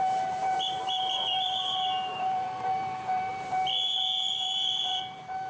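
Railway level-crossing warning bell ringing steadily in a rapid ding, about two strokes a second, as an electric commuter train stands at the crossing. Two long, high whistle blasts sound over it, about half a second in and again about three and a half seconds in.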